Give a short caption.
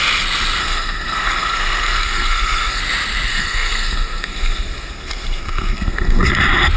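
Skis sliding on packed snow.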